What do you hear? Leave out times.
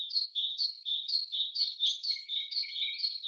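Songbirds singing: runs of short, quickly repeated high chirps and trills, phrase after phrase, broken by a few brief silences.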